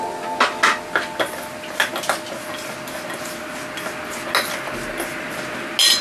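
Cut cucumber and carrot being tossed by hand in a stainless steel mixing bowl, with irregular sharp clicks of food and fingers against the metal. About five and a half seconds in, a metal spoon strikes the bowl with the loudest click.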